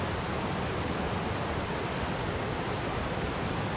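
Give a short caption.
Mountain stream rushing and splashing down small cascades over rocks, a steady, unchanging rush of water.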